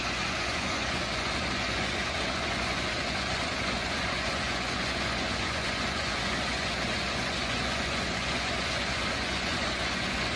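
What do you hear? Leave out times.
Small electric motors of a homemade miniature wheat thresher running steadily while it threshes wheat ears.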